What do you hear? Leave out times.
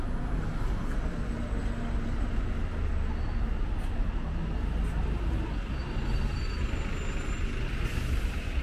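Road traffic with a red double-decker bus passing close by.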